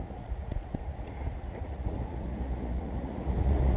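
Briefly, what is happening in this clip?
Airflow buffeting the camera's microphone during a paraglider flight: a low rushing wind noise that swells and eases in gusts.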